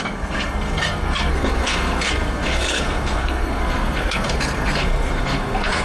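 Light clicks and taps of fingers handling a thin aluminium drink can as it is picked up and turned over, with one sharper tap a little past halfway, over a steady low hum.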